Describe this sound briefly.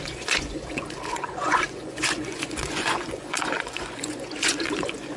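Hands splashing and sloshing in a shallow muddy pool among stones.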